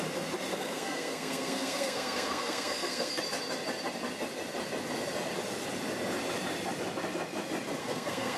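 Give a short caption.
Norfolk Southern intermodal freight train's double-stack well cars and trailer flatcars rolling past, a loud steady rumble of steel wheels on rail with clickety-clack over the rail joints.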